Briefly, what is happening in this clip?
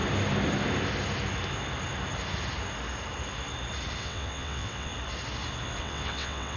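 Low, steady rumble of an approaching freight train led by a GE Dash 9 diesel locomotive, with a steady high-pitched whine above it.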